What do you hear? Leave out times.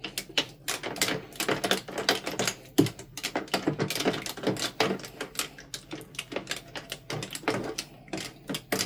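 A spoon stirring and scraping through a wet, bubbly slime mixture in a tray.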